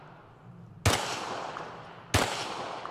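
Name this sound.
gunshot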